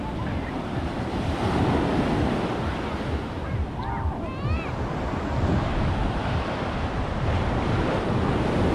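Sea waves washing onto a beach, swelling and easing every few seconds, with wind rumbling on the microphone. A brief high call sounds about halfway through.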